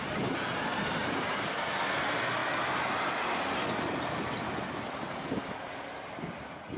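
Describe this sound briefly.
Rubbish truck at work: engine and hydraulic lifting and compacting gear running, with a rising whine and scattered metal knocks and clanks.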